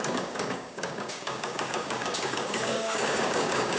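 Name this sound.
model steam engine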